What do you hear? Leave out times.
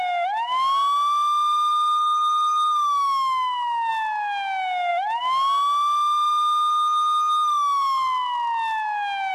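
Police siren sounding a continuous wail.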